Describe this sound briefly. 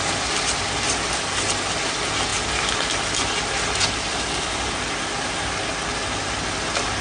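Pot of meat and Irish potatoes cooking in water on the stove, giving a steady hiss.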